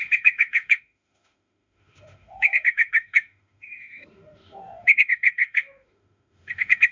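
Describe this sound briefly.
Yellow-vented bulbul singing.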